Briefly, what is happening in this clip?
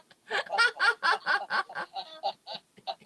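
People laughing together in a laughter-club exercise over a Skype call.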